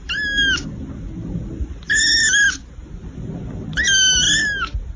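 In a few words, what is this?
kitten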